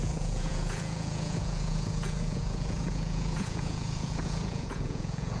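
Small boat motor running steadily at an even speed, with a low engine hum and some clicks and rattles over it.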